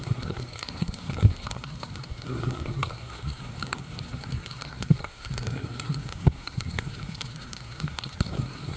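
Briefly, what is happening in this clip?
Underwater sound picked up by a camera held below the surface: a low rumble of moving water with a constant scatter of small crackling clicks.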